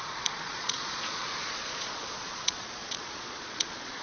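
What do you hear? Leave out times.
Steady city street traffic noise, swelling a few times as vehicles pass.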